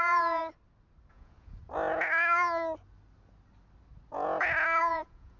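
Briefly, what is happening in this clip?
Domestic cat meowing loudly over and over.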